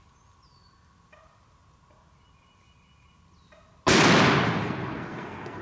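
A single shotgun shot fired at a turkey, sudden and loud, about four seconds in, dying away over about two seconds.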